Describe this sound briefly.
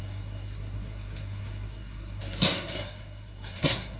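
Excavator's diesel engine running steadily.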